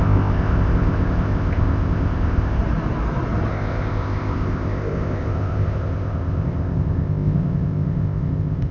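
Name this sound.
car interior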